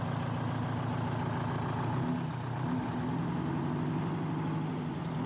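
Walter RDUL truck's big diesel engine running loud and steady, missing on one cylinder because the fuel lines were left off one injector. Its note rises and falls from about halfway through as it is revved to get the truck moving in gear.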